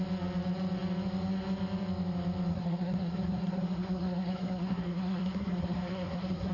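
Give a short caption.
Blade 350 QX quadcopter's electric motors and propellers buzzing steadily while it hovers, heard close up from the camera on board. The pitch wavers slightly.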